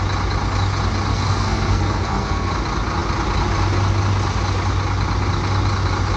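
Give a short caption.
Shantui DH bulldozer's heavy diesel engine running steadily.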